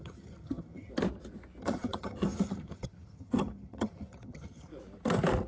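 Lid of an Apache 4800 hard plastic case being shut and its latches snapped closed: a run of plastic clunks and clicks, the loudest about five and a half seconds in.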